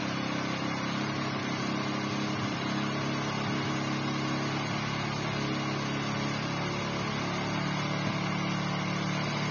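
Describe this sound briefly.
TVS Apache RTR single-cylinder motorcycle engine running just after starting.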